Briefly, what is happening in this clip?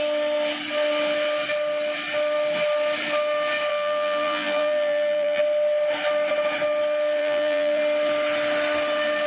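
CNC router spindle running with a steady whine while its bit carves a relief pattern into a wooden panel, with the hiss of the cutter chipping through the wood.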